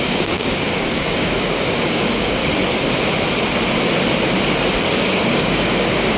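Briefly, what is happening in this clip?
Heavy rain falling steadily.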